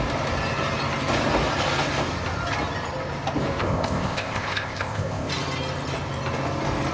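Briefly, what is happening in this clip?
Kobelco demolition excavator's diesel engine running steadily under load, with repeated cracking and crunching as its attachment tears into a glass entrance and its metal frame.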